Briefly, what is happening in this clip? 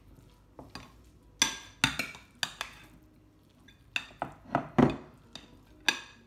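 A metal spoon scraping and clinking against a glass bowl as it scoops mashed swede, in about ten sharp, irregular clinks and scrapes.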